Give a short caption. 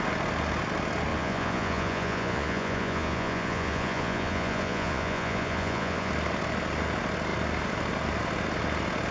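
VR Class Dv12 diesel locomotives idling while standing in the yard, a steady engine note with a regular low throb.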